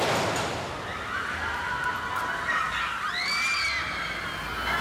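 Crowd of fans screaming and shrieking in high, sliding voices over a car's low engine rumble, with a sudden loud rush of noise just at the start.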